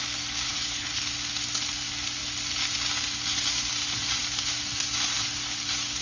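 Meatballs sizzling as they fry in oil in a nonstick skillet, a steady hiss, with a few light clicks as silicone-tipped tongs turn them in the pan.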